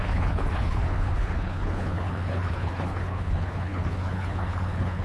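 A steady low engine hum, running evenly under constant background noise.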